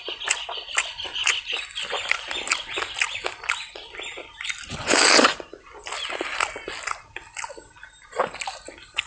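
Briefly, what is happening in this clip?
Close-up chewing and wet mouth sounds of a man eating idli and vada by hand.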